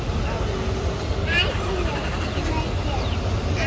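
Outdoor parking-lot ambience: a steady low rumble with faint, distant voices, and two brief high chirps, one near the middle and one near the end.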